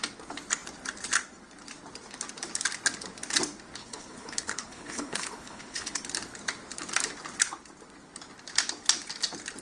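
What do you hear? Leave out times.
Parts of a Transformers Masterpiece Optimus Prime toy clicking and rattling as they are flipped and pushed into place by hand, many small irregular clicks.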